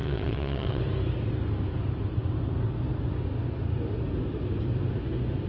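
A motor vehicle's engine running steadily at close range: a low, even hum with street noise over it.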